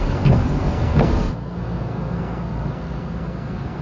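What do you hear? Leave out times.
Car driving, a steady low road-and-engine rumble heard from inside the cabin.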